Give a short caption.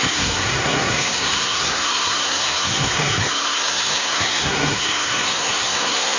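Electric angle grinder with a sanding disc running continuously while sanding the fiberglass underside of a sailboat's deck, a steady motor whine under a loud abrasive hiss that swells a few times as the disc bites.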